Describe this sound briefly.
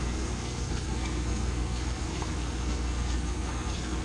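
Beef broth poured from a carton into a hot skillet, sizzling and bubbling steadily as it deglazes the pan drippings, over a steady low hum.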